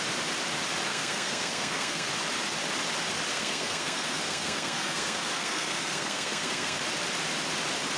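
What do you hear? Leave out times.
A waterfall and the stream below it running: a steady, even, hissing rush of water that does not change.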